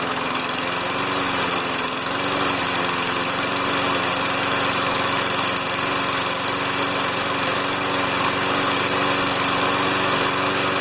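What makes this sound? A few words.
lawn mower engine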